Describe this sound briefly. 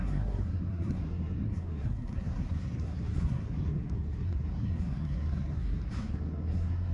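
Bus engine running on the move, a low rumble whose pitch rises as the bus pulls away and drops back at each gear change, several times over. It eases off briefly before building again.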